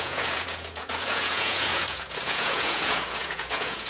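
A gift being unwrapped by hand: wrapping paper tearing and crumpling, then the plastic bag around the item inside crinkling. The rustling grows louder about a second in.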